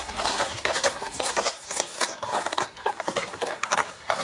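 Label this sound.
cat scratching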